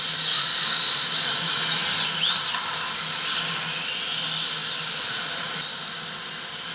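Electric motors of 1/10-scale RC drift cars whining, the pitch rising and falling again and again with the throttle, over a steady hiss.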